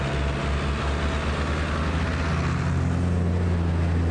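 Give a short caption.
Farm tractors' diesel engines running as a line of tractors drives past one after another; the engine notes shift in pitch as each one approaches and passes.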